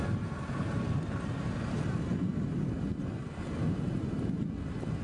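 Suzuki KingQuad 750 ATV riding along a gravel forest road, its single-cylinder engine running steadily under wind buffeting the microphone.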